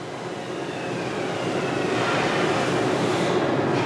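Laars MagnaTherm gas boiler firing at low fire (minimum modulation, 25% firing rate): a steady rush of combustion blower and burner noise with a faint hum, getting gradually louder.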